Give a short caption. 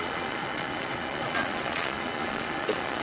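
Food sizzling in hot oil in a stir-fry pan over a deep-fryer burner.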